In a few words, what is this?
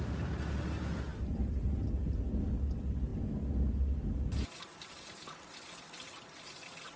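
water spout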